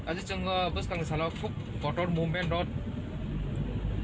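Steady low rumble of a moving car heard from inside the cabin, under a man talking.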